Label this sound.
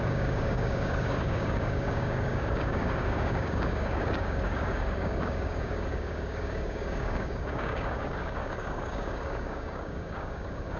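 motorcycle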